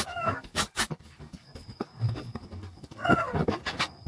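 Pneumatic brad nailer firing a few sharp shots into the plywood frame of a curved table, mostly within the first second or so. A short wavering pitched call is heard near the start and again near the end.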